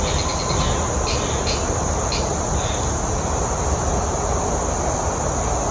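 Chorus of insects chirring steadily in a rapid pulsing rhythm, with a low steady rumble underneath; it breaks off abruptly near the end.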